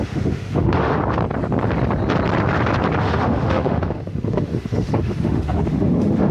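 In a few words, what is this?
wind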